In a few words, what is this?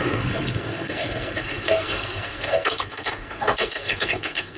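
power tool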